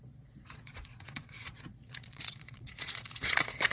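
Foil wrapper of a trading-card pack being crinkled and torn open by hand. The crackling starts softly about a second in and gets louder near the end as the wrapper is ripped.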